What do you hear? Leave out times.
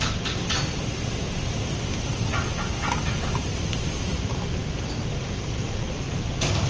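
A steady low hum.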